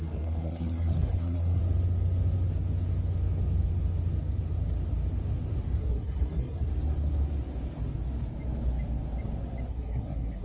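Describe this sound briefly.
Steady low rumble of a car's engine and tyres heard from inside the cabin while driving on a rain-soaked road, with the hiss of tyres on wet tarmac.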